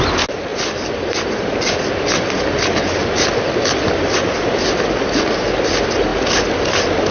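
A large knife blade digging into soil: a run of short scratchy scraping strokes, roughly two a second, as earth is loosened and scraped out of a small hole.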